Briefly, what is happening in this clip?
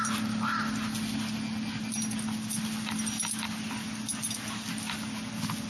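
Dogs digging and scuffling in dry leaves and soil: scattered scratchy clicks with some jingling of collar tags.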